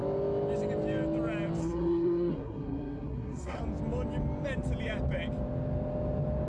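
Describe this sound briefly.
Porsche 911 GT3's naturally aspirated flat-six engine heard from inside the cabin under hard acceleration, its note climbing in pitch.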